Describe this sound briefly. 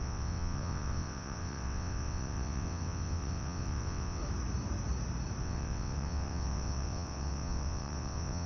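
Insects calling.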